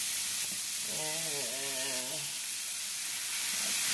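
Thin-sliced raw steak and sautéed peppers and onions sizzling steadily on a hot flat-top griddle. A short hum, like a voice, sounds about a second in.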